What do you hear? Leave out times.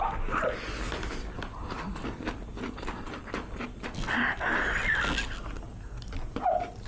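Two people slurping and chewing chow mein noodles straight off their plates with no hands, with wet smacking and clicking mouth sounds throughout and a few short vocal noises between bites.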